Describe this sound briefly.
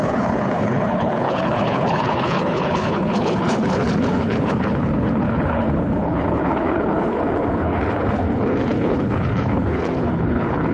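JF-17 Thunder fighter's single RD-93 turbofan engine, a loud continuous jet noise as the aircraft flies overhead, with a sweeping, phasing rush as it passes.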